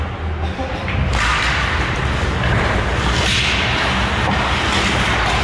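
Ice hockey play on a rink: skate blades scraping and carving the ice, getting busier about one and a half seconds in, with sticks and puck clacking and a sharp crack at the end.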